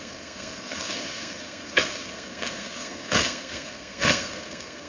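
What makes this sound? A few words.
knocking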